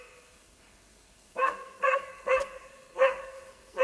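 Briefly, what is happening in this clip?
A dog barking.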